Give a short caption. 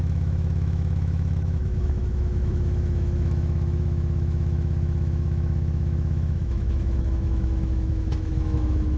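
Motorcycle engine running at a steady cruise on the open road.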